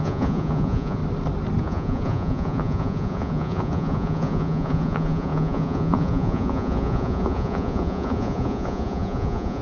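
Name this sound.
car engine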